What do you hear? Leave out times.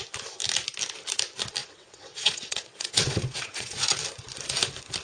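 Plastic shrink-wrap being cut with scissors and pulled off a cardboard box: irregular crinkling, crackling and tearing with handling clicks, coming in several louder spells.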